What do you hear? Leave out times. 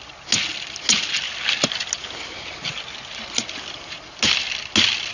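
Large knife chopping into a mesquite branch: a series of sharp, separate knocks at irregular intervals, about six strong ones with a few lighter taps between.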